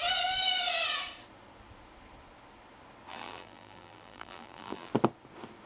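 The sound book's small speaker plays a recorded elephant trumpet call, about a second long, pitched and bending up then back down. About five seconds in, the cardboard board book is shut with a rustle and a quick double thump.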